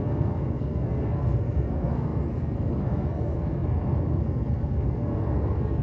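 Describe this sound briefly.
Cabin noise of a moving electric train: a steady low rumble of wheels on the rails, with a faint steady whine on top.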